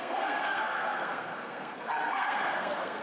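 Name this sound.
dog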